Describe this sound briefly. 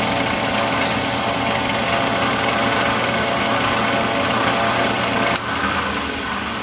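Metal lathe running, its motor and drive giving a steady whine.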